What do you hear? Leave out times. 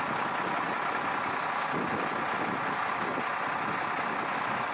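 Detroit Diesel engine of a Pierce Saber pumper fire truck idling steadily.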